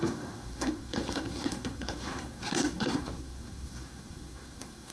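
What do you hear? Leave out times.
Irregular knocks, clinks and short scrapes of metal tools being handled on a workbench, as a knotted wire cup brush is set down and screwed onto an angle grinder's spindle. The grinder itself is not running.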